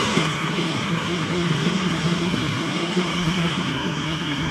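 Backpacking gas canister stove burning under a cook pot: a steady roar that cuts off suddenly near the end as the stove is turned off.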